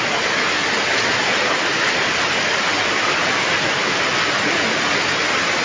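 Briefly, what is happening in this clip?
Heavy rain pouring down onto a flooded street, a loud steady hiss.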